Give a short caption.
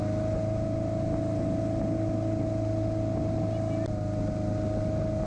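Towing motorboat's engine running steadily at speed, over the rush of its wake.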